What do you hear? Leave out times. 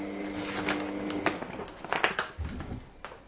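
A plastic spoon and a resealable powder pouch being handled while powder is spooned into a blender jug: a run of light clicks, taps and crinkles.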